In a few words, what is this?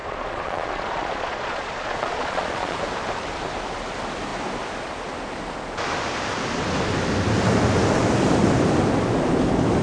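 waves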